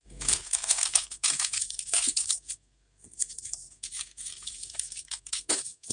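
Non-stick baking paper crinkling and rustling as hands press it into a round aluminium cake pan, in two spells with a short pause about two and a half seconds in.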